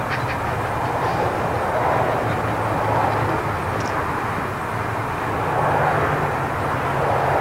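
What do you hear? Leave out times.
Steam locomotive pulling away.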